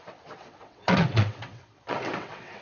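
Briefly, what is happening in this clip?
Hay and feed bags being handled in a wooden barn stall: scattered rustling and light knocks.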